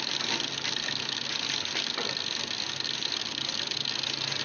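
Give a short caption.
Produce-sorting conveyor line running steadily: a constant mechanical hum with an even higher-pitched hiss over it.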